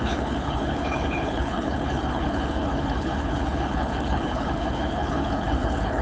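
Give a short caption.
Alishan Forest Railway diesel locomotive idling steadily while standing.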